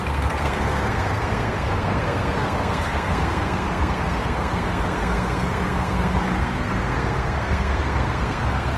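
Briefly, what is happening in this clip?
Steady road-traffic noise from cars and trucks passing on a busy highway.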